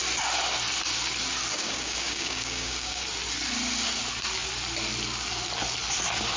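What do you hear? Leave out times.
Onion and garlic sizzling steadily in hot oil in a pot while raw rice is tipped in and stirred through with a wooden spoon. A few sharp knocks sound over the sizzle.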